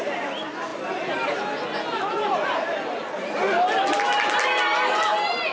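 Spectators at a football match chattering and shouting, many voices overlapping. The voices grow louder about two-thirds through, with one long held call and a few sharp knocks near the end.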